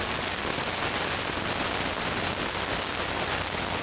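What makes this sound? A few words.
static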